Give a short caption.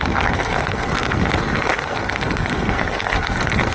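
Bicycle ride along a narrow, overgrown path: a steady crackling, rustling noise from the tyres on the rough surface and the overhanging vegetation, with many small clicks.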